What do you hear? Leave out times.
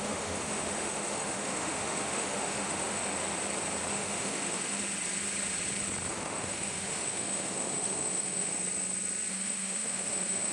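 Motors and propellers of a radio-controlled aircraft, heard from the camera it carries: a steady high whine over a low hum and rushing noise, changing in strength a few times during the flight.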